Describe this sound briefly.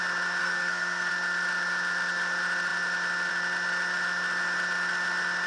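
Motor and propeller of an FPV model aircraft in flight, heard from the onboard camera as a steady high-pitched whine.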